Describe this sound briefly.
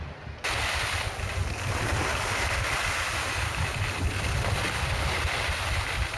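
Wind rushing over the microphone and skis hissing over snow during a downhill run.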